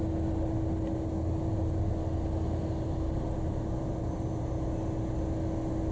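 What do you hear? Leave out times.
JR Shikoku 8000 series electric train standing at the platform, its onboard equipment giving a steady, unchanging hum over a low rumble.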